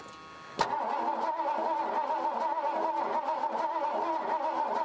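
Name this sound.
car engine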